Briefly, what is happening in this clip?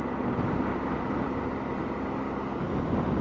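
BMW GS adventure motorcycle cruising at highway speed: a steady engine drone under wind and road noise.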